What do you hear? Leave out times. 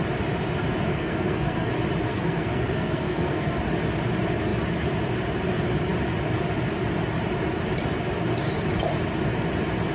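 A steady low rushing noise.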